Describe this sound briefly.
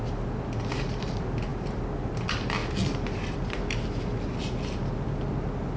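Scattered small clicks and rustles of hands twisting and handling stranded wire leads together.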